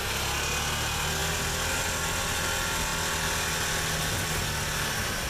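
Engine of a small utility vehicle running steadily as it drives along, with a low rumble underneath.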